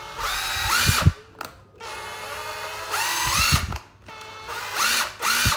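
Makita TD135D cordless impact driver run free three times on its variable-speed trigger. Each run starts as a steady, lower whine, the pitch climbs as the speed rises, and the motor stops abruptly on release.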